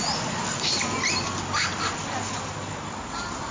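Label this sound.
animal calls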